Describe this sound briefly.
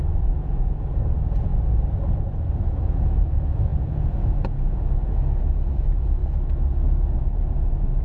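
Car engine and road noise heard from inside the cabin as the car drives slowly through shallow floodwater on the road: a steady low rumble with a wash of noise from the tyres in the water.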